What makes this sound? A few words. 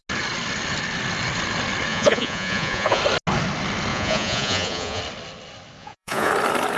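scooter engine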